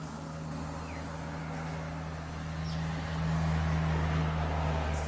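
Hot umu stone sizzling and bubbling in coconut-cream sauce in a wooden bowl as it is stirred. Under it runs a steady low engine-like hum that grows louder about three seconds in.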